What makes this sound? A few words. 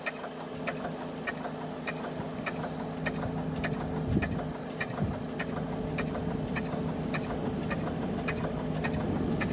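pumpjack engine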